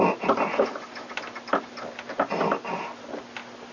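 Screwdriver working the connection screw on an aluminium Mosley TA-33 antenna trap: light, irregular metallic clicks and short scrapes.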